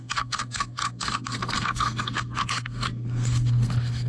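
Fingers handling a GoPro camera right at its microphone as it is taken off a chest-harness mount: a fast run of sharp scratchy clicks, about six to eight a second, that eases into a softer rustle about three seconds in. A steady low hum runs underneath.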